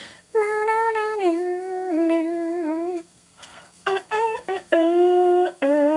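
A woman humming a tune in long held notes. She pauses briefly about three seconds in and picks up again about a second later.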